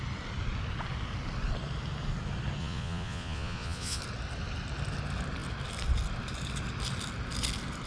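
Close handling noise as a small bass is held and a jerkbait is worked out of its mouth: a few short clicks and rattles about halfway and again near the end, and a soft thump, over a steady low hum and outdoor hiss.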